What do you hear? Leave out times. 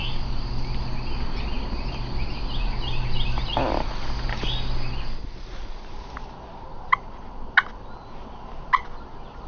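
Turkey calls: single sharp clucks that come faster and faster.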